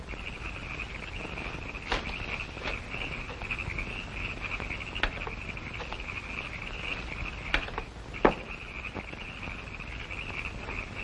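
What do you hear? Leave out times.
Steady high chirring of a night-time chorus of small creatures, with a handful of faint clicks and snaps scattered through it.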